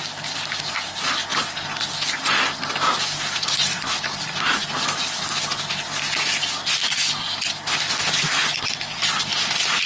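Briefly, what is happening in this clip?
Scattered small metal clicks and taps of a bicycle brake lever being taken apart with a screwdriver, its circlips, pin and spring handled, with rustling of gloves and paper towel.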